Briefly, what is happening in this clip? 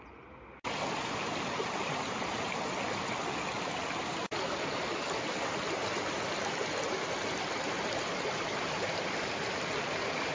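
Shallow mountain stream flowing over stones, a steady rushing of water.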